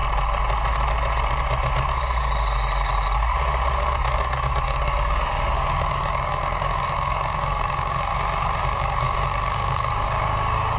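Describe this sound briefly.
2002 Ducati ST4s's V-twin engine running while the motorcycle is ridden, its note shifting up and down several times as the revs change.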